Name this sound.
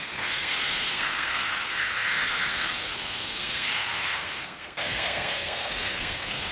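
water spray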